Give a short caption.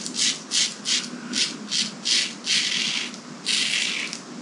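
Razorock Lupo stainless steel double-edge safety razor scraping through lathered two-day stubble.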